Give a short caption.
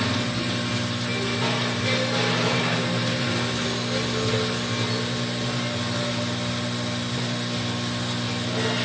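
Vibratory bowl feeder running, giving a steady hum as Teflon washers are shaken along its stainless steel spiral track.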